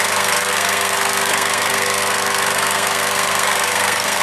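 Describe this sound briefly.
A few scattered clicks and knocks.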